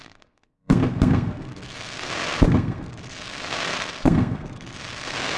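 Fireworks going off: four sharp bangs, two close together about a second in, then one at about two and a half seconds and one at about four, each followed by a long crackling hiss that swells and dies away.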